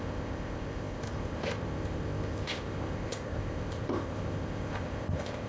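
Cardboard box flaps being pulled open by hand, with about five short, sharp cracks and knocks of the cardboard over a steady low hum.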